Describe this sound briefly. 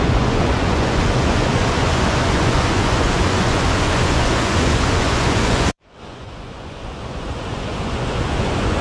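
Waterfall: a steady, loud rush of falling water.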